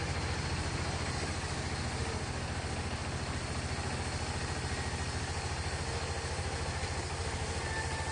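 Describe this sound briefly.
Sawmill band saw, belt-driven, running steadily as a wooden slab is fed through the blade, with a constant low drone.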